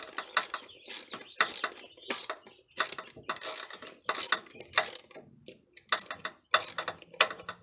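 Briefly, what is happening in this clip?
Socket ratchet wrench with a 5/16 socket clicking over and over as it is swung back and forth, tightening a bolt on the air filter housing of a Briggs & Stratton engine.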